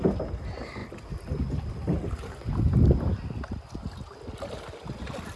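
Kayak paddles dipping and splashing in a flowing river, with wind buffeting the microphone in uneven gusts, strongest about two and a half seconds in.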